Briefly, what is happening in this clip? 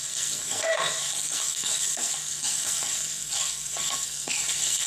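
Onions, curry leaves and dried chillies frying in oil in a nonstick kadai with a steady sizzle, while a wooden spatula stirs and scrapes through them.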